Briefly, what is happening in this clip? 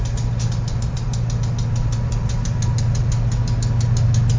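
BNSF diesel locomotives at the head of a double-stack freight train pass close by, their engines a steady low drone that grows louder as they come alongside.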